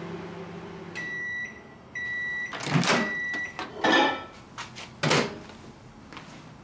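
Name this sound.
microwave oven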